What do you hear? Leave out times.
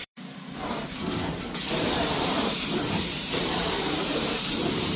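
Hot water carpet extraction wand hissing and slurping as it is drawn across wet carpet, sucking up water and solution.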